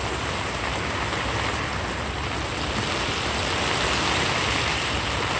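Steady hiss throughout, with a steel plane iron slid flat on its back across a wet sharpening stone to take the burr off the edge.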